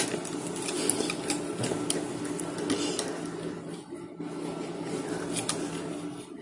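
Small sharp clicks and rustles of hands handling and twisting thin hookup wire together, over a steady low hum.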